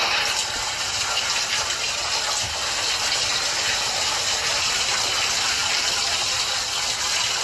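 Steady rushing hiss, even in level throughout, with no clear speech over it.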